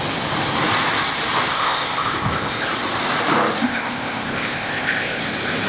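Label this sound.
broom sweeping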